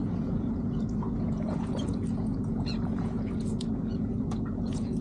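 A boat's motor humming steadily under water lapping, with scattered small splashes and ticks against the hull.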